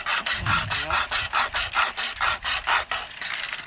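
A survival kit's flexible pocket saw, pulled back and forth through wood by its two handles, rasping at about four strokes a second. The strokes stop about three and a half seconds in.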